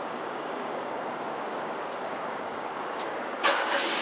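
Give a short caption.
Steady car and traffic noise around a storefront parking lot.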